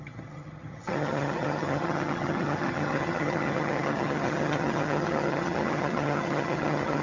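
Large John Deere articulated four-wheel-drive tractor's diesel engine idling steadily. It is faint at first, then much louder and fuller, heard up close beside the cab from just under a second in.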